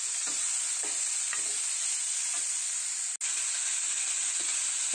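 Sliced bitter gourd, potato, onion and tomato sizzling in hot oil in a frying pan, sautéing with spices, with the scrape and tap of a metal spatula stirring them now and then. The sound cuts out for an instant a little past halfway, then the sizzling goes on.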